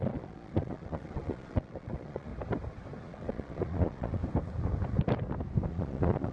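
Strong wind buffeting the microphone in irregular gusts, over the rush of a rough winter sea.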